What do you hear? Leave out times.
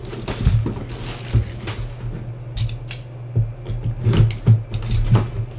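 Handling and unwrapping of a shrink-wrapped cardboard mini-helmet box: plastic wrap crinkling and rustling, cardboard flaps and box knocks.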